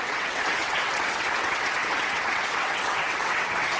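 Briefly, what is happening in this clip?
Audience applauding in a hall.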